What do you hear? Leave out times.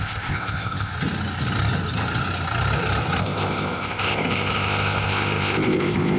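Mahindra 575 DI tractor's four-cylinder diesel engine running steadily while pulling a trailer.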